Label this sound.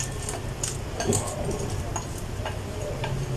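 food pouring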